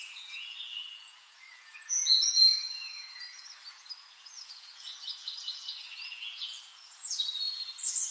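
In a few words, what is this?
birds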